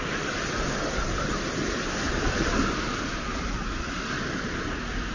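Surf washing onto the beach in a steady wash, with wind buffeting the microphone in a low rumble.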